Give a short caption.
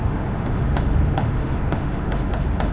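Marker writing on a smooth board: the tip rubs and taps against the surface in short scattered strokes, over a low steady hum.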